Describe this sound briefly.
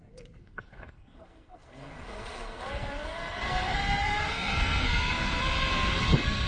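Zipline trolley running along the steel cable, its whine rising steadily in pitch as the rider picks up speed, under rushing wind on the helmet camera's microphone.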